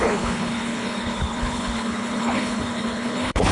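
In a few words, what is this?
dog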